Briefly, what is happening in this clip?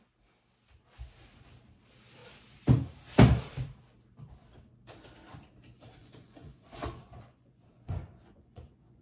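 Irregular knocks, bumps and clatters of things being handled and put away, with cupboard or drawer doors among them; several louder bangs stand out among softer shuffling.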